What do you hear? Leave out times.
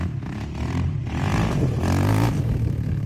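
Yamaha Raptor 660R ATV's single-cylinder four-stroke engine running and revving in swells, running well after a starter clutch repair and carb clean.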